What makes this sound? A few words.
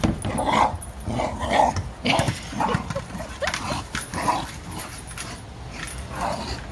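dog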